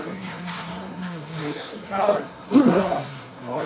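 Indistinct men's voices talking in a crowded room, in short loud bursts during the second half, over a low steady hum in the first half.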